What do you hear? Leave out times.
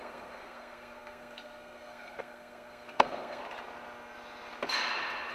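A few single sharp knocks or taps, well apart, over a steady low hum.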